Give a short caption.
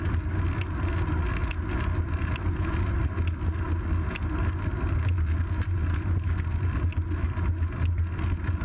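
Wind buffeting the microphone of a seat-post-mounted GoPro Hero 2 on a moving bicycle, with road noise from the tyres: a loud, steady low rumble that stays even throughout.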